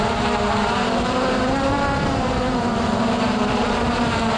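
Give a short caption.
Hubsan X4 Pro H109s quadcopter's motors and propellers whining steadily in flight, several tones that bend up and down now and then as the motor speeds change.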